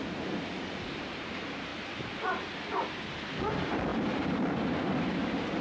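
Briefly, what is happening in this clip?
Heavy rain pouring down steadily.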